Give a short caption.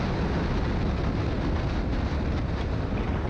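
Rental go-kart engine running hard at racing speed, mixed with heavy wind rush on the onboard microphone. The engine note climbs a couple of times as the kart accelerates.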